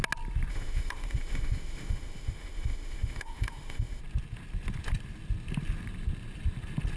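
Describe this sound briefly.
Trek Fuel EX full-suspension mountain bike riding fast down a dirt trail: a steady low rumble of wind and tyres on the GoPro's microphone, broken by clicks and rattles of the bike over bumps.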